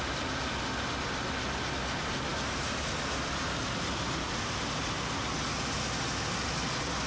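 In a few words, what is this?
combine engine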